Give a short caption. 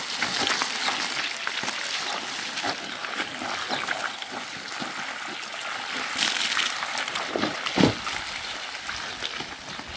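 Water trickling and pouring, with many small clicks and a couple of louder knocks.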